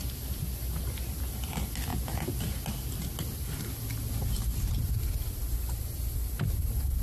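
Fillet knife cutting a salmon fillet off the carcass: scattered small clicks and ticks over a low rumble.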